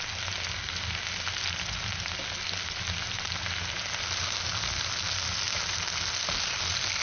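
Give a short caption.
Food sizzling as it fries in a pan on a camping wood stove, with a few light knocks.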